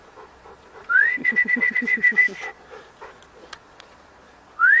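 A person whistling to call dogs back: a loud rising whistle that turns into a warbling trill for about a second and a half, then a second short rising whistle near the end.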